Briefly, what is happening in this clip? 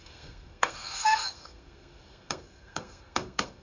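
Stylus tapping and scraping on the glass of an interactive display as words are handwritten.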